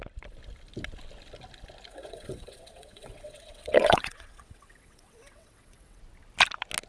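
Seawater sloshing and gurgling around an action camera held at the surface and dipped under while snorkelling, with a loud rush of bubbles about three and a half seconds in and a few sharp splashes near the end.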